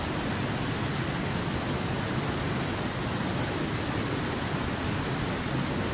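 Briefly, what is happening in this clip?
Steady rush of water from a small waterfall cascading over boulders into a pool.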